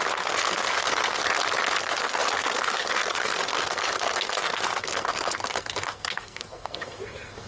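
Crowd applauding outdoors, a dense patter of many hands clapping that dies away about six seconds in.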